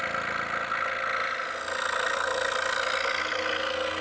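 DeWalt scroll saw running steadily, its blade stroking rapidly up and down as it cuts a curve through a wooden board.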